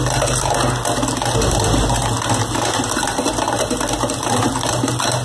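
Hand wire whisk stirring thick cake batter in a glass bowl, its wires ticking lightly and irregularly against the glass, over a low steady hum.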